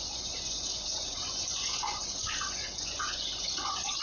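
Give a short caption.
Water poured from a plastic bottle into a pan of potato and pea curry: faint trickling and dripping.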